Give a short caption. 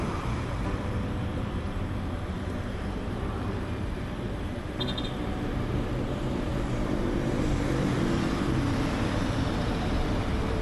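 Road traffic on a busy multi-lane road running alongside, with cars and a bus passing. It is heard over a steady rush of wind and rolling noise from a moving bicycle.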